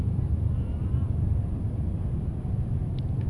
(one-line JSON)
{"title": "Jalan Solok Pantai Peringgit, Melaka, Malaysia - Evening football", "date": "2017-11-12 18:30:00", "description": "It was a breezy Sunday and decided to watch a daily football match set by the players who live nearby. The house is just around and decided to just walk to the field. Also wanted to test the DIY windshield made out from socks. Not suitable for outdoor recordings but the football match is enjoyable to watch.", "latitude": "2.23", "longitude": "102.26", "altitude": "8", "timezone": "Asia/Kuala_Lumpur"}